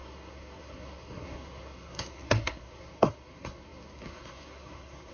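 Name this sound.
packaging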